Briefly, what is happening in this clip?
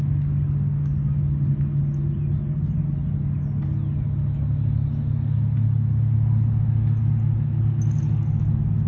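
Domestic cat purring steadily and loudly close to the microphone, a low continuous rumble, the sign of a contented cat.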